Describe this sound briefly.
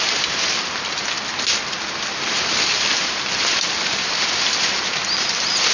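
Stream water running steadily.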